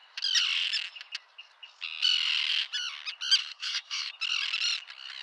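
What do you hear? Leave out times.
A common tern colony calling: many high, harsh calls overlapping.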